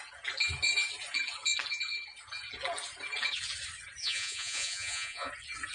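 Custard apple tree leaves and branches rustling, with scattered clicks and snaps, as a man climbs through it to pick fruit. High whistles falling in pitch come in about three and a half seconds in.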